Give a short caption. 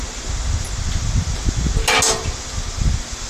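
Small metal hardware (butterfly drywall anchors and screws) clicking and clinking as it is handled and fitted into a 1976 Chevy Blazer's grille.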